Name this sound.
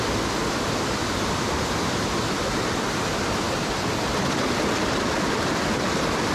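waterfall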